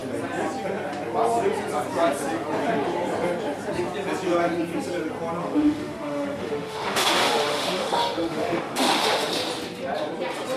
Kärntner Str., Wien, Österreich - american bar
barmixer preparing cocktails